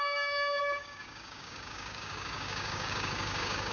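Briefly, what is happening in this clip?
Fire engines driving past, several German two-tone sirens (Martinshorn) alternating between a high and a low note over the noise of the trucks' diesel engines.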